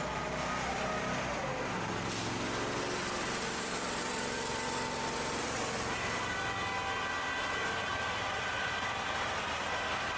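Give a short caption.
Heavy truck diesel engine running amid steady city street traffic noise.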